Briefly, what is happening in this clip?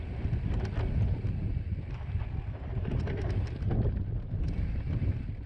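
Wind rushing over the microphone of a mountain bike descending dry, dusty singletrack, with the tyres running on dirt and scattered knocks and rattles from the bike over bumps.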